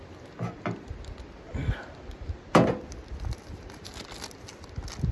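Irregular knocks and rustles of camp gear being handled around a steel wood stove, with a ceramic mug set down on the metal stove top beside the kettle. The loudest clunk comes about two and a half seconds in.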